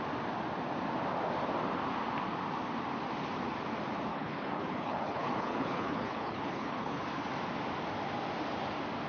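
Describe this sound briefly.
Steady roar of passing road traffic, swelling and fading as vehicles go by.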